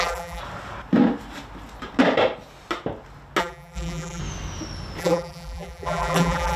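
Scattered sharp knocks and taps of parts being handled on a plywood board, as a clear plastic camera dome is set in place over its mount and wiped down. About four seconds in, a steady background hiss comes in and grows louder after six seconds.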